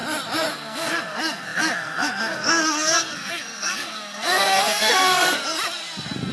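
A radio-controlled monster truck's motor revving up and down over and over, its pitch rising and falling about three times a second, loudest and highest about four and a half seconds in. Near the end the engine note stops and a low rushing noise is left.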